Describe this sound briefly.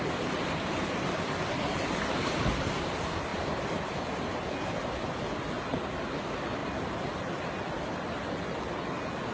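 Steady rushing roar of fast-flowing floodwater pouring across a road.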